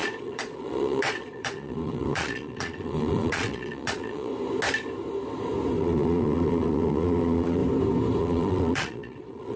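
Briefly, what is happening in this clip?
Hand hammer striking a red-hot railroad spike held in tongs on an anvil, forging a knife blade: a quick run of sharp ringing blows.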